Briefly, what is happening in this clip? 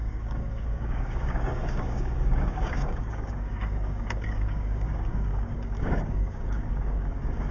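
Jeep Wrangler running at crawling speed over a rough dirt trail, heard from inside the cab: a steady low engine rumble with scattered knocks and rattles as the Jeep rolls over bumps and ruts.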